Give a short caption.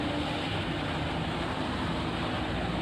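Road traffic on the street beside the tree.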